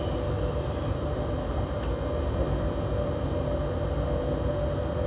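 Running noise inside the cab of a class 193 Siemens Vectron electric locomotive on the move: a steady low rumble with a steady hum held through.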